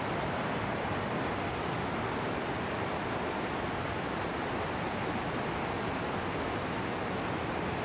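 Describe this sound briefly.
Chattooga River whitewater rapids rushing over boulders.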